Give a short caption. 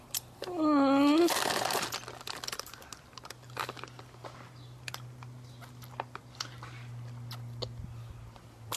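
Warheads sour hard candies being unwrapped and eaten.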